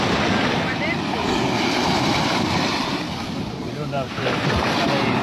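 Ocean surf washing onto the beach, with wind on the microphone; faint voices talk briefly near the end.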